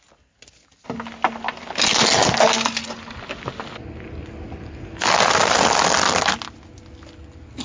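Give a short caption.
Car tyre rolling over and crushing objects: several separate passages of crunching and cracking.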